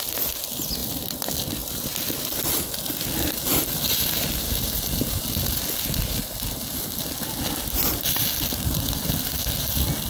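Wood fire crackling in a steel fire ring, with faint scattered pops and snaps.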